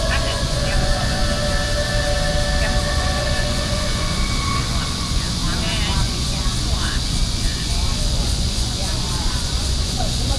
宋屋公園, Pingzhen Dist. - Next to the park
Next to the park, Cicada cry, birds sound, traffic sound, Selling vegetables and women
Pingzhen District, Taoyuan City, Taiwan, 28 July, 08:11